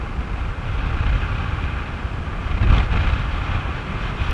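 Airflow buffeting the microphone of a camera on a paraglider in flight: a steady low rush of wind noise, swelling into a stronger gust about three seconds in.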